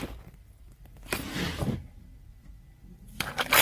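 Close handling noise at the console trim: two short bursts of rustling and scraping, a softer one under two seconds in and a louder one near the end. A faint steady low hum starts with the second burst.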